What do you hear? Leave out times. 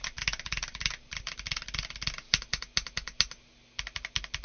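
Feker JJK21 gasket-mount number pad with a PC plate, lubed Akko Sponge switches and MT3 Camillo keycaps, typed on in quick runs of keystrokes.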